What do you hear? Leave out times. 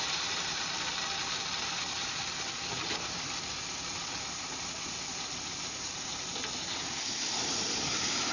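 Tipper semi-trailer unloading.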